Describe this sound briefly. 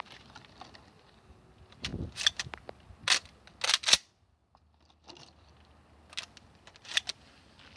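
Tactical shotgun being loaded and readied: a scattered series of sharp metallic clicks and clacks as a shell goes in and the action is handled.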